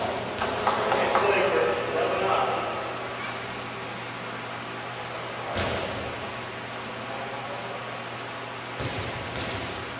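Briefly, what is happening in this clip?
Volleyball rally in a reverberant gymnasium: a volleyball struck by hands and hitting the floor, a dozen or so sharp slaps with an echoing tail.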